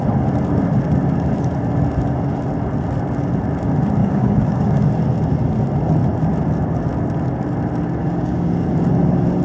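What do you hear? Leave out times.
2017 Camaro SS 1LE's 6.2-litre V8 running steadily at part throttle just under 3,000 rpm, heard from inside the cabin.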